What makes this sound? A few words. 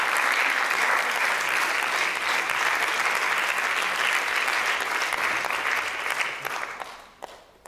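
audience applause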